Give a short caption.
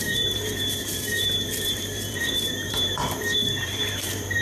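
Hands patting and rolling raw ground beef into balls, a soft, faint patting.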